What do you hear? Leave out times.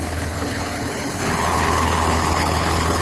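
Carbide-insert milling cutter (APKT-type inserts) on a Bridgeport-type knee mill, cutting a flat into a 4140 prehardened steel shaft at 50 thou per pass. It makes a steady machining hum with several held tones.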